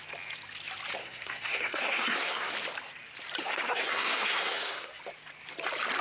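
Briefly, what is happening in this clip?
Paddles and a pole driving a canoe through shallow swamp water.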